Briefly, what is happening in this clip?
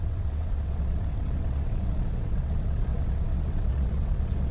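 Cessna 152's four-cylinder Lycoming engine running at low power while taxiing, heard from inside the cockpit as a steady low drone.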